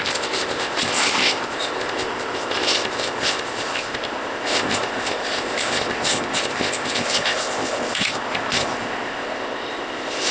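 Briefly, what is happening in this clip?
Pebbles and gravel clicking and knocking as hands, feet and a camp chair's legs shift on a stony riverbed, in irregular clusters over a steady rushing background.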